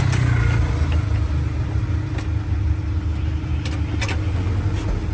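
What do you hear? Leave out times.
A vehicle engine idling with a steady low rumble and hum, broken by a few light clicks and knocks from equipment being handled.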